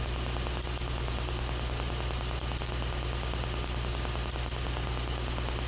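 Computer mouse button clicked in four quick pairs about two seconds apart, over a faint steady low hum.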